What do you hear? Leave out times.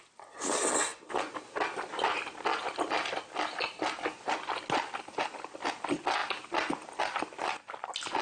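Close-miked chewing of food, with a dense, steady run of small wet mouth clicks.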